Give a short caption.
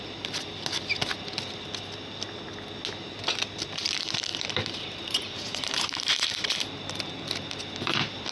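Shiny wrapper of a Donruss Soccer 2015 trading-card pack being torn open and crinkled, with small clicks of cards being handled in between. The crinkling comes in a few short bursts.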